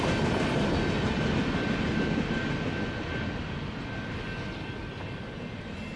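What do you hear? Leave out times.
Empty steel coal hopper cars rolling past on the rails, wheels clicking over the rail joints.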